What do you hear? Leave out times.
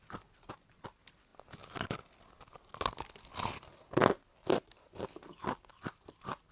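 Crushed ice being bitten and chewed.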